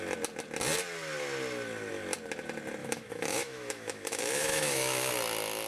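Motorcycle engine blipped again and again while standing, the revs falling back after each blip.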